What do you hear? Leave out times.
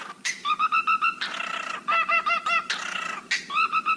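Pet cockatiel mimicking dubstep.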